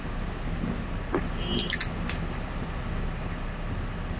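A few faint clicks and one light knock from handling a small glass essential-oil bottle and its plastic cap, against quiet room tone.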